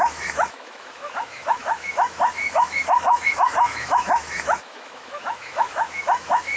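Zebra calling: bouts of rapid, yelping barks, about four a second, each bout lasting about three seconds with a pause of about a second between them.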